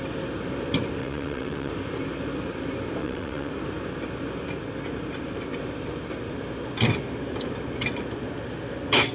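Kobelco SK200-8 excavator's diesel engine running under load as the bucket digs into soil, with a few sharp clanks from the bucket and its linkage, the loudest two about two seconds apart near the middle. A steady low hum comes up near the end as the arm works harder.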